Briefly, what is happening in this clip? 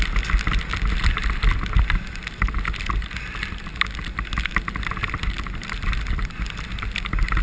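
Mountain bike ridden fast over a bumpy snow-covered trail: continuous tyre noise and rattling of the bike, with wind rumbling on the microphone.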